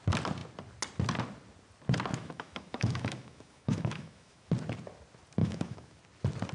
Sound effects > Human sounds and actions
Footsteps on a wooden floor in the "Paranthoën" big room of the Logelloù artistic center, Penvénan, Bretagne. "Normal" pace, heavy leather shoes. Mono recording, MKH50 / Zoom F8.